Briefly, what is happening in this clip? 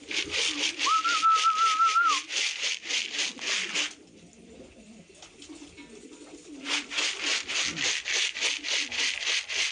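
Racing pigeons cooing in the loft while a person calls them in: two warbling whistles.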